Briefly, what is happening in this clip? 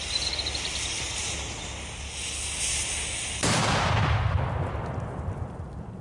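A Cobra 8 flash-powder firecracker's fuse burning with a steady hiss.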